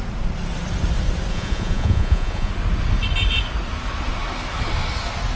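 Pickups and SUVs driving past one after another, engines running under a steady low rumble, with a brief high beeping horn toot about three seconds in. The noise swells near the end as a vehicle passes close.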